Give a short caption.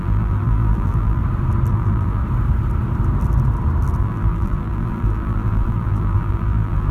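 Steady low rumble of tyre and engine noise inside a Volkswagen Polo's cabin, cruising on a motorway.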